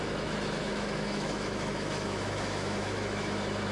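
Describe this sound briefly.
Craftsman T130 riding lawn tractor running steadily while mowing, its engine holding an even hum with the cutting deck engaged.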